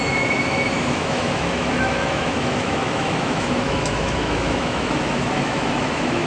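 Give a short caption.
Steady background noise of a metro station.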